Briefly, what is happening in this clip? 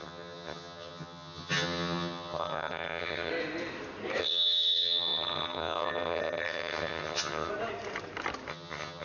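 Indistinct shouting from players in a large indoor sports hall, broken by several sharp thuds of a football being kicked.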